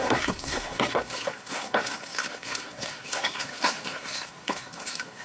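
A bare hand squeezing and mixing a soft, sticky mixture of butter, sugar and eggs in a glass bowl: irregular wet squelches and small clicks.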